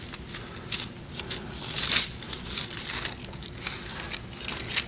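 Bible pages rustling as they are turned in search of a passage: irregular soft crinkles, loudest about two seconds in.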